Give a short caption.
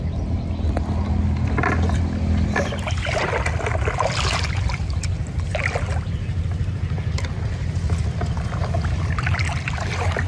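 Shallow pond water splashing, sloshing and trickling as it is stirred by wading and emptied from a plastic bottle, over a steady low rumble.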